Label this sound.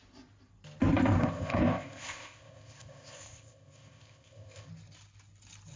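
food preparation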